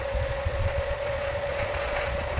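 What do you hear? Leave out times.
Steady rumble of riding a bicycle on a paved road, with a constant hum that edges up in pitch.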